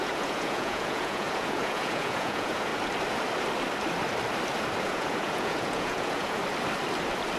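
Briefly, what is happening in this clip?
Shallow, fast mountain river rushing over a stony bed beside a rocky bank: a steady, even rush of water with no breaks.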